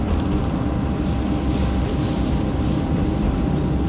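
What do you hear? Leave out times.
Matsuura Railway MR-600 diesel railcar running steadily, heard from inside the cabin: engine rumble and wheel-on-rail noise, with a thin steady whine through most of it.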